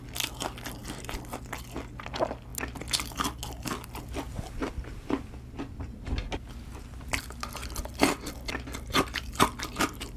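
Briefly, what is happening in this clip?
Close-miked chewing with wet mouth clicks and crunchy bites.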